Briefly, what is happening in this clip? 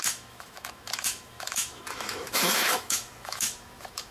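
Irregular sharp clicks and taps of tools and small objects being handled on a workbench.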